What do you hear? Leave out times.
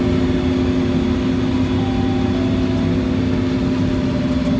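Furnace running.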